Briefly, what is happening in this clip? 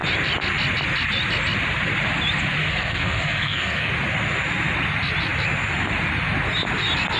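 Open-field ambience: a steady hiss with repeated short bursts of fast, high chirping trills from small wildlife, and a few scattered clicks.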